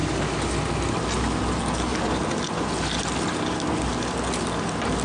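Steady low rumble of a fishing boat's engine running, with wind and water noise and a few faint ticks.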